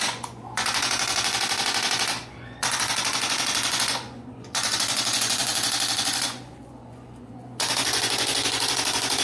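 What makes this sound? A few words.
adjusting instrument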